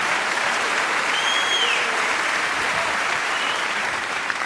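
Theatre audience applauding steadily at the end of a comedy routine, with a short high whistle about one and a half seconds in.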